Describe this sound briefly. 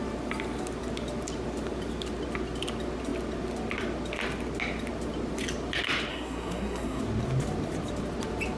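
Scattered light clicks and taps of a smartphone and a tempered-glass screen protector being handled on a tabletop, over a steady room hum.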